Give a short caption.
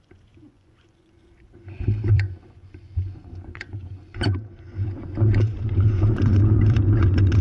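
Mountain bike rolling down a gravel trail, picked up by a camera mounted on the bike.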